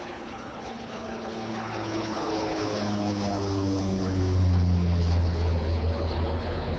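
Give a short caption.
An airplane flying past.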